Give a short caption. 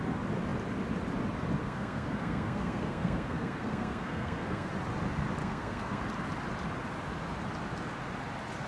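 Distant thunder rumbling low and continuously, with a few slight swells.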